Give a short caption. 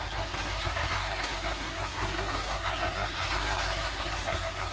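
Belarus tractor engine running steadily in the distance as it pulls a disc harrow across tilled ground.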